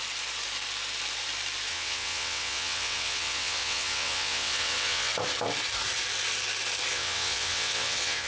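Chicken in spicy masala sizzling on a tawa over high heat, with yogurt just added to the pan; the sizzle grows slightly louder, and two short utensil sounds come about halfway through.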